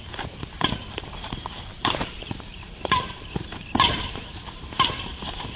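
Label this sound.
badminton racket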